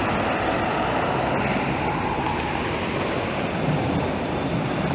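Steady street traffic noise, with a tram approaching on its rails. Its low rumble grows louder near the end.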